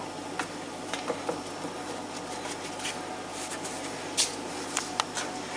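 Hands pressing and stretching pizza dough out in an oiled metal baking tray: soft patting and squishing of the dough, with scattered light clicks and taps against the tray.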